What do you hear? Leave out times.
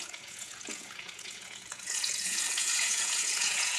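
Masala-marinated fish shallow-frying in a little hot oil, sizzling loudly as each piece is laid into the pan and settling to a fainter crackle.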